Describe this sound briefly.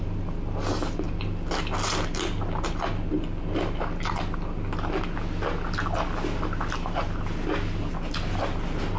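Close-up chewing and crunching of spicy Thai mixed-seafood salad, many sharp irregular crunches as the food is bitten.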